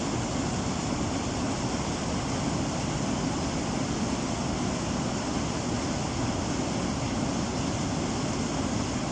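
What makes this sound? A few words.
waterfall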